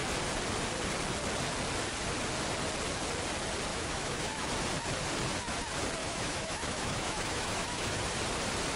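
Loud, steady rushing of a river in flood, with faint voices under it.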